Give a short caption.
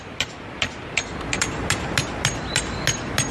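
Tent pegs being hammered into the ground.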